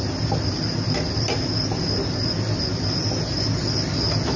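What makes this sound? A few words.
spatula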